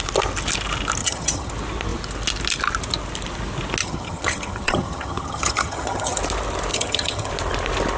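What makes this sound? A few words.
knife chopping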